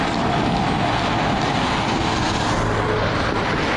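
Steady rolling noise of a horse-drawn tram's wheels running along street rails as it moves away, with the hoofbeats gone faint.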